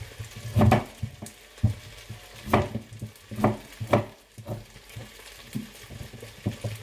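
Chef's knife cutting through broccoli stalks and knocking on a plastic cutting board, about five sharp knocks at uneven intervals, over a steady sizzle of onions and potatoes frying in a pan.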